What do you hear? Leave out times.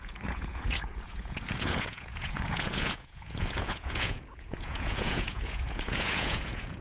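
Sea water splashing and sloshing against a bodyboard and a camera at water level as the rider paddles through chop, with wind on the microphone.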